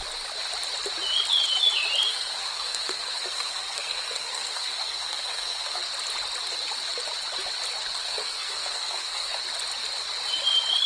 中路坑溪, 埔里鎮桃米里 - Stream and Birdsong
Birdsong, Stream, Cicadas cry, Early morning
Puli Township, Nantou County, Taiwan, June 2015